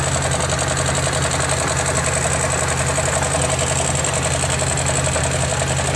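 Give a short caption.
Jeep Wrangler idling with a rapid ticking from the transmission and transfer case. The owner wants this tick or clank diagnosed as a possible fault.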